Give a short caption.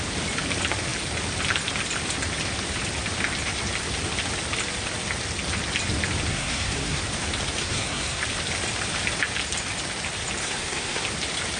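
Hail and rain falling on a patio, pool and lawn: a dense, steady patter full of sharp ticks from small hailstones striking the concrete and the patio chairs.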